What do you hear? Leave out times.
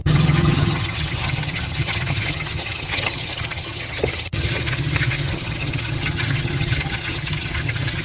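Noodle-wrapped pork balls deep-frying in a wok of hot oil.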